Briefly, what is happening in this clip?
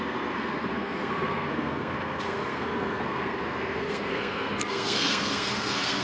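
Steady wind rushing over an action camera's microphone.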